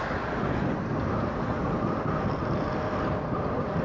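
Steady rush of wind and road noise from a motorcycle being ridden at moderate speed, with its engine running underneath.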